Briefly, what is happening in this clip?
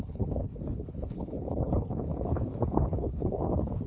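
A horse's hooves at a walk on arena sand.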